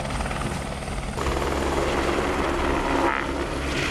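Firefighting helicopter carrying an underslung water bucket, its rotor noise steady and loud as it hovers and flies past.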